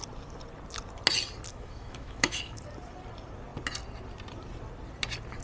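Metal fork and spoon clinking and scraping against a ceramic plate during a meal: about six sharp clinks, the loudest about a second in.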